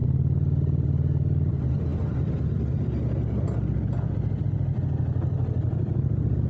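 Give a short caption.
Yamaha MT-07's 689 cc parallel-twin engine running at low speed, with small rises and falls in pitch as the throttle opens and closes.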